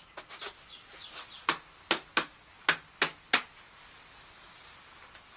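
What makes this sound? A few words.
tapping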